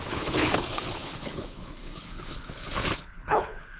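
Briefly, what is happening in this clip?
Snowboard scraping over snow.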